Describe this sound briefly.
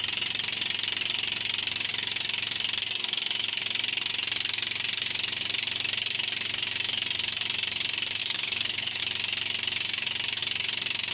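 A motorboat's engine running steadily at speed while towing, mixed with the rush of water from the wake.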